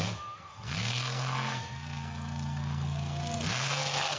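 Toxic monster truck's engine revving hard: a quick rev at the start, then it revs up about a second in and holds high for a couple of seconds before dropping back near the end.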